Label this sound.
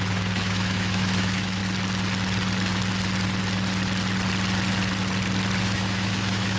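radial engine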